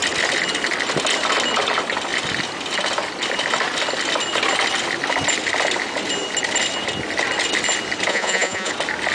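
A city bicycle rattling and clattering as it rides over brick paving, with a continuous run of small irregular knocks.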